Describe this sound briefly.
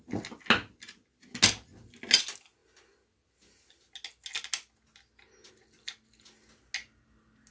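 Sharp plastic clicks and knocks as flat-head screwdrivers pry at the lens clips of a Spanninga Duxo bike light's plastic housing and the lens pops off.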